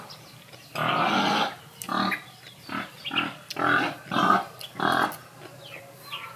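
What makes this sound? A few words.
animal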